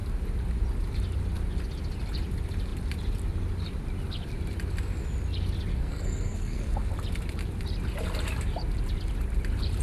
Kaohsiung City, Taiwan - Yacht
In the dock, Yacht, Birds singing